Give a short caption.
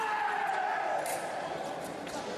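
A foil fencing bout in a large, echoing hall.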